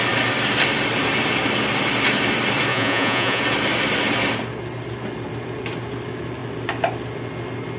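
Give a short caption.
Countertop blender running with dry cracked wheat in the jar, with grains ticking against the jar as it grinds them fine.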